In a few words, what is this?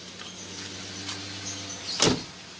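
power window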